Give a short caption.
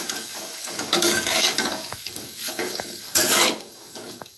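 Chicken pieces sizzling in oil in a steel kadhai while a spatula stirs them, with irregular scrapes and knocks against the pan. The chicken is being fried until its water dries off.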